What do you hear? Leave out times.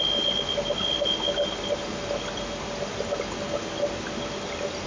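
Compressed air hissing and rushing through the Bray Series 6A positioner and pneumatic actuator as the butterfly valve strokes closed and back open in response to the 4–20 mA command signal.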